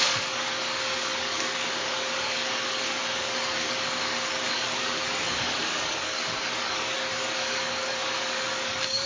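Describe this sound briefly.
Household vacuum cleaner running steadily with a high whine.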